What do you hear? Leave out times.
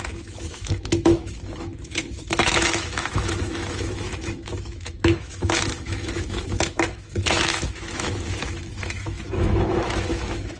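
Blocks of pigment-coated gym chalk being snapped and crumbled by hand over a pile of broken chalk, giving irregular sharp snaps and dry crunches with powdery crumbling between them.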